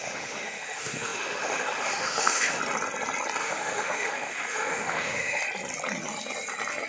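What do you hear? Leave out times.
Chicken masala sizzling in a cooking pot as the gravy cooks in.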